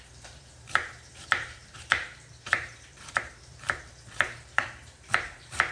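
Kitchen knife slicing a red onion on a wooden chopping board, the blade knocking the board in an even rhythm of about two strokes a second, starting about half a second in.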